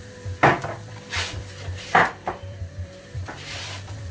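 Crockery and utensils clinking and knocking while whipped cream is put onto a plate of French toast: two sharp knocks about a second and a half apart, the second the loudest, with lighter clicks and short scraping between.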